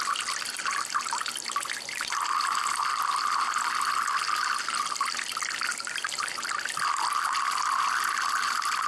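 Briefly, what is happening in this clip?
Thin water streams from a homemade Kelvin water-dropper falling into cans below, a steady splashing trickle like a running tap.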